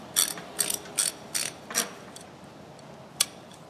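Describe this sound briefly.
Old Plomb 1/2-inch-drive hand ratchet clicking as its pawl ratchets.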